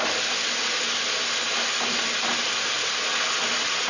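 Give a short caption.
Ground beef sizzling steadily in oil in a metal skillet, with a spatula scraping and knocking against the pan a few times as the meat is stirred and pressed down.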